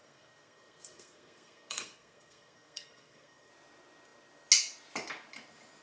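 A metal hand citrus squeezer and glasses clinking and knocking while limes are squeezed into glasses of ice. Single sharp clinks come about once a second, then the loudest clatter comes near the end, followed by a quick run of knocks.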